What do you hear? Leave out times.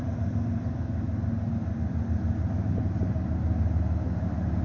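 Diesel-electric freight locomotive approaching at low speed.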